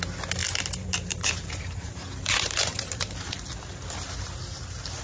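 Plant leaves and stalks rustling and crackling as okra is picked by hand among tall plants, in uneven clusters of short crackles about a second in and again from about two and a half to three and a half seconds in.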